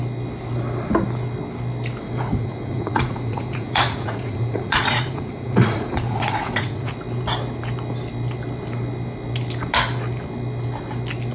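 Close-up eating sounds: chewing, with small clicks and several sharp clacks of dishes, the loudest about four and ten seconds in, over a steady low hum.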